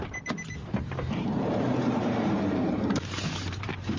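Handling noise at a work van's open side door: two short beeps near the start, then a rumbling scrape lasting about two seconds, then a steady low hum.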